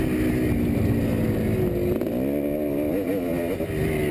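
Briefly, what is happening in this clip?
1987 Yamaha YZ490's single-cylinder two-stroke engine being ridden hard, its revs rising and falling over and over as the throttle is opened and shut, heard close up from on the bike.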